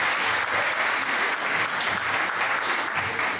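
Audience applauding with many hands clapping, the applause easing off slightly toward the end.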